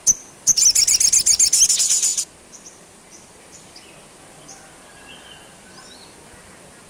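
Male olive-backed sunbird (sogon) gives one sharp high chip, then a loud, fast rattling trill of about nine notes a second lasting nearly two seconds. Faint high chips follow.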